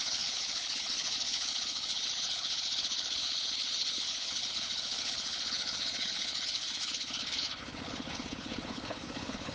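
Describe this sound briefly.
Homemade engine-driven circular saw bench running steadily while acacia wood is ripped into beams.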